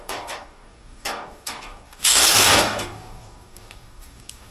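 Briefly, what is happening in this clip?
Clicks and knocks of parts being handled.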